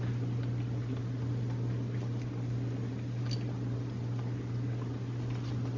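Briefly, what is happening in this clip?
Battered quail eggs sizzling as they fry in shallow oil, with metal tongs clicking against the pan a few times as they are turned. A steady low hum runs underneath.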